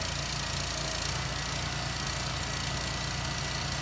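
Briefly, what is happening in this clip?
Diesel engine of a container-delivery truck running steadily with a low rhythmic rumble and a steady whine.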